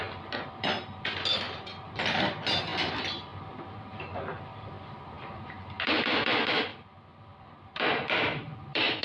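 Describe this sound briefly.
Steel hand tools (a breaker bar and socket extensions) clanking and clattering against each other and the tiled floor.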